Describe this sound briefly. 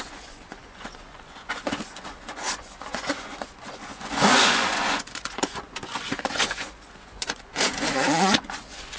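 Handling sounds at a wooden table: a thin plastic sheet crinkling as it is peeled apart and laid over a wooden cutting board, with scattered knocks and clicks of the board and knife on the tabletop.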